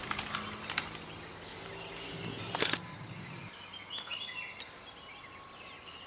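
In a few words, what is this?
outdoor ambience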